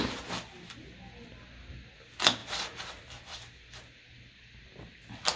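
Gloved hands rubbing and pressing on a wet fiberglass leg cast and a plastic-covered foot pad: faint rustling and rubbing with a few sharp clicks, the loudest about two and a half seconds in.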